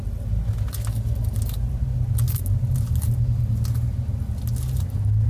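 Bearded dragon biting and chewing fresh rocket (arugula) leaves: a scatter of small crisp crunches, some in quick pairs, over a steady low hum.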